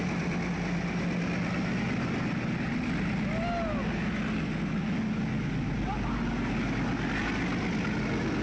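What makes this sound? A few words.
train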